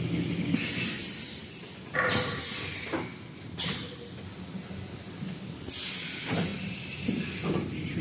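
Toilet-roll and kitchen-towel paper converting machine running with a low hum, broken by repeated sudden bursts of hissing air. The bursts come about a half, two and three and a half seconds in, and the longest starts about five and a half seconds in and lasts over a second.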